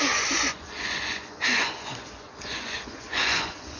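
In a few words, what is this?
breathing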